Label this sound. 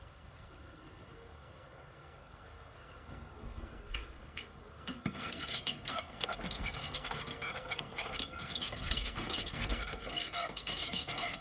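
whisk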